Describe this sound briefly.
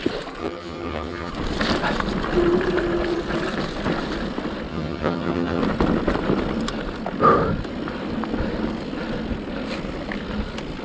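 Mountain bike riding over a muddy dirt trail.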